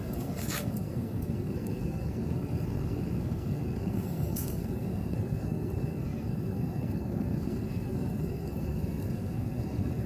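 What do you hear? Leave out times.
Harbor Freight propane weed-torch burner firing a homemade foundry, a steady loud rush of gas flame.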